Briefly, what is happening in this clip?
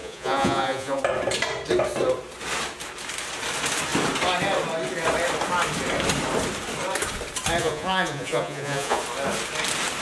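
Clutter being cleared out by hand: repeated clinks, knocks and clatter of household items being handled and tossed into black plastic trash bags, with some rustling of the bags.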